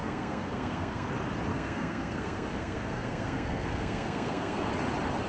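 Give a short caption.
Ocean surf washing onto a sandy beach.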